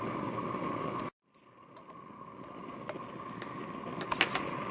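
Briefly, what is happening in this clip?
Steady hissing rumble of water heating in a glass beaker on a hot plate, on its way to the boil.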